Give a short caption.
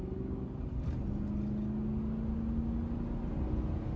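A 2007 Ford F-150's 5.4-litre V8 accelerating hard under load, heard inside the cab.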